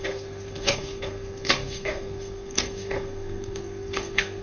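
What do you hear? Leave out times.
Kitchen knife finely chopping fresh parsley on a plastic cutting board.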